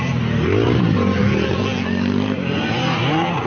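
Several dirt bike engines revving as the bikes ride past close by, their pitch rising and falling with the throttle.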